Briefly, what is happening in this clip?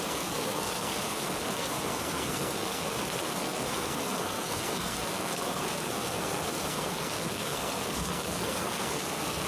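Steady rain falling: an even hiss made of a dense patter of drops, with no change in strength.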